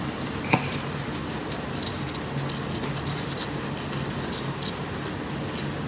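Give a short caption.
BIC Round Stic medium ballpoint pen scratching on paper in many short strokes, drawing small squares. A faint steady low hum runs underneath.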